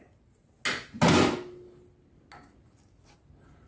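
Short handling noises at an air compressor pump's intake filter housing: two brief scraping rustles about a second in, then a couple of light clicks as hands and pliers work at the felt filter element.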